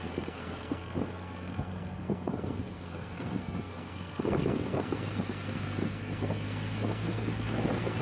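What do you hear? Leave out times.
Diesel engine of a 1992 Case 580 Super K backhoe, a Case 4-390 four-cylinder, running as the machine drives past.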